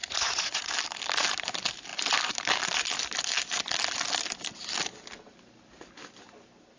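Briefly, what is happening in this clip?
A hockey card pack's wrapper being torn open and crinkled by gloved hands.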